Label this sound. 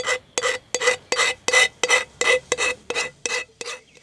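drink can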